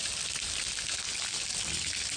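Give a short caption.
Small waterfall splashing into a pond.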